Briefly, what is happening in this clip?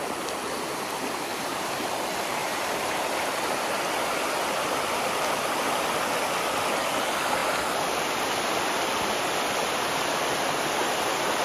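Shallow, rocky river running over stones: a steady rush of water.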